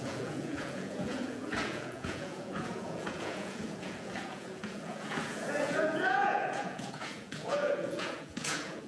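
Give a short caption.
A group walking on a hard corridor floor: scattered footsteps and knocks over a constant murmur of indistinct voices.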